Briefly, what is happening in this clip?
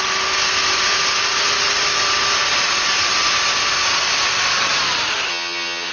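Electric drill driving a right-angle drill adapter, its bit boring into a metal plate.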